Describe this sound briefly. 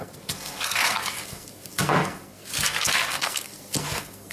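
A knife cutting into a ripe watermelon and hands squashing and digging into its flesh.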